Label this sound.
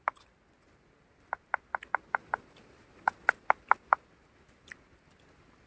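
animal call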